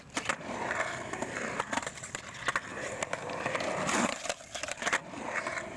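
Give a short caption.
Skateboard wheels rolling on a concrete bowl, with repeated sharp clacks and knocks of the board and trucks hitting the concrete.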